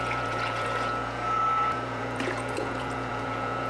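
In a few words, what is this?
pouring water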